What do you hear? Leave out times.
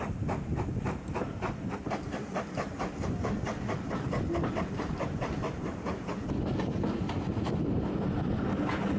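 GWR 4200 Class 2-8-0T steam tank engine working a train, heard from a carriage window.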